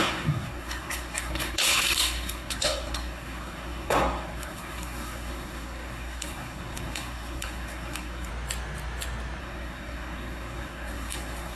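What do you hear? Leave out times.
Hard plastic parts of an air-line water separator being handled and set down on a glass tabletop.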